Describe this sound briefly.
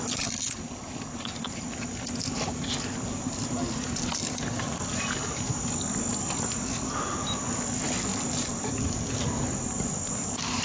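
Thin wild bamboo shoots being peeled and snapped by hand.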